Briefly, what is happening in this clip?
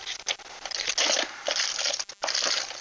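Crinkling and rustling of stamp packages being handled in irregular bursts as someone rummages through stored stamps.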